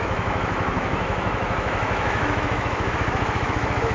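Single-cylinder four-stroke engine of a TVS Apache RTR 200 4V idling with a steady, even low pulse.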